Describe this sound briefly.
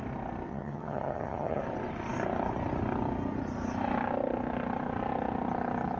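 Helicopter flying overhead.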